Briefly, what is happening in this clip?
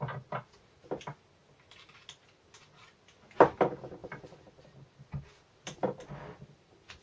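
Metal parts being handled and fitted inside a Land Rover Series 3 gearbox: scattered clicks, clinks and knocks.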